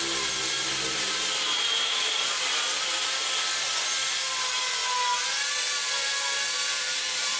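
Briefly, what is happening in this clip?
Power tools working wood. An angle grinder fitted with an abrasive disc grinds and sands a carved wooden railing piece, its motor whine dipping under load.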